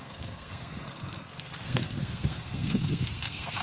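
Tall grass rustling and crunching as an electrofishing pole is pushed and worked through a weedy ditch, with a few sharp knocks. The handling noise builds about one and a half seconds in and stays strongest near the end.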